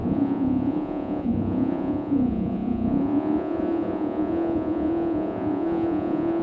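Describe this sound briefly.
A Formula Offroad car's engine, heard from inside the cockpit, running hard at high revs with the pitch rising and falling under the throttle.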